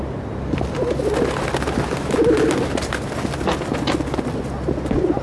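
Feral pigeons cooing a few times in low, wavering calls, with scattered footsteps on pavement.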